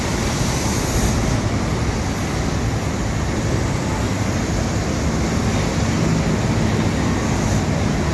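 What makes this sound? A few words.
train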